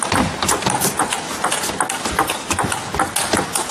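Table tennis rally: the plastic ball clicking sharply off the rubber bats and bouncing on the table, several quick hits a second in an uneven back-and-forth rhythm.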